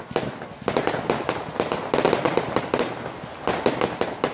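Fireworks display: a rapid series of sharp bangs from aerial shells and crackling stars bursting, coming in quick clusters of several reports a second.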